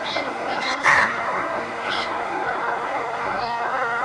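Birds calling outdoors: one short, harsh call about a second in, among a few brief thin chirps and whistles over faint steady background noise.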